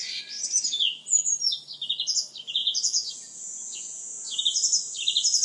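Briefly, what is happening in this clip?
Small songbirds chirping and singing in quick repeated notes, with a high, steady buzz behind them for much of the time.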